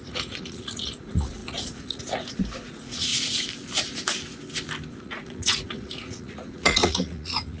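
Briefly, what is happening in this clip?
Close-miked eating sounds: fingers mixing rice and curry, a spoonful of sauce, and chewing and mouth smacks, heard as many short wet clicks.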